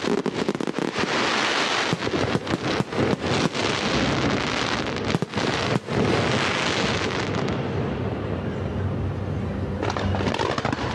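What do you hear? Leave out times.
Fireworks display in full barrage.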